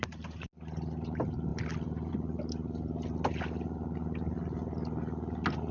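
Small boat engine idling steadily, with a few light clicks.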